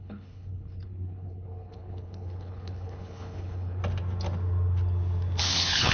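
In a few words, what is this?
impact driver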